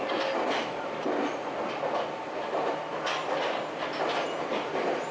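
Meitetsu Gamagori Line electric train running at speed, heard from inside the passenger car: a steady running noise with repeated clacks as the wheels cross rail joints, coming irregularly, roughly one to three a second.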